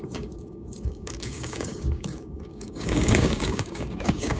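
Plastic bag crinkling and rustling as jewelry is handled, with scattered light clicks; the rustling gets busier about three seconds in.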